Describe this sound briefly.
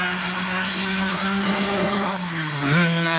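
A racing car's engine at high revs, rising in pitch as it accelerates.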